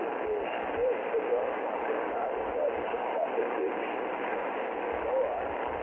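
Shortwave pirate broadcast on 6.955 upper sideband from an Icom IC-R30 receiver: a faint, barely readable voice buried in steady static hiss, with thin, narrow-band audio typical of a weak signal.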